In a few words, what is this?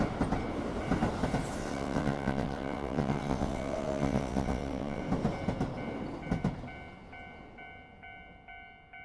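railroad crossing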